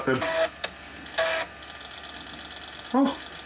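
A laptop floppy drive working briefly while setup reads from the disk: a short mechanical buzz about a second in, between short spoken exclamations.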